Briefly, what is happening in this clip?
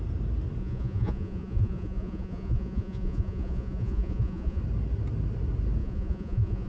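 Steady low rumble of cabin noise inside a Boeing 717 airliner in flight: airflow over the fuselage and its two rear-mounted Rolls-Royce BR715 turbofans running.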